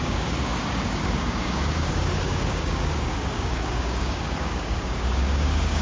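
A small car driving slowly by, with a steady low rumble of engine and tyres that grows a little louder near the end.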